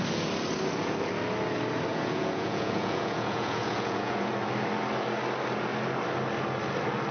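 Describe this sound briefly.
Engines of a pack of hobby stock race cars running hard around a dirt oval, several engines at once whose pitch rises and falls again and again.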